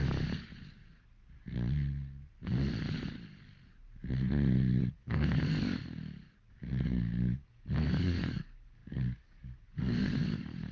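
Steady, rhythmic snoring: a rasping snore on each breath in and each breath out, about ten snores in all.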